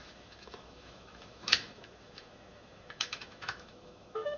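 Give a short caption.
Hands handling a plastic USB hub and a USB cable plug on a work mat: a scattered series of light clicks and knocks.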